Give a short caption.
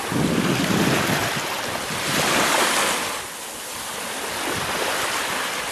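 Small waves breaking and washing up on a sandy lake shore.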